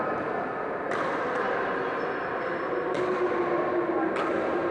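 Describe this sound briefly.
Badminton rackets striking a shuttlecock in a rally.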